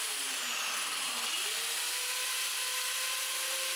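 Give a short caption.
An electric motor running with a loud rushing hiss.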